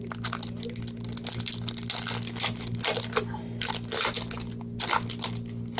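Foil wrapper of a Bowman Chrome baseball card pack being torn open and crumpled by hand, a run of irregular crackles and rips, busiest in the middle of the stretch.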